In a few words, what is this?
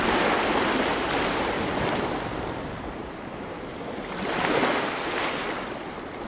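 ocean waves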